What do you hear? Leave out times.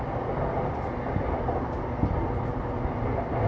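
JR East E233-7000 series electric train (motor car MoHa E233-7207) running along the line, heard from inside the car: a steady rumble of wheels on rail with loud air-conditioning noise.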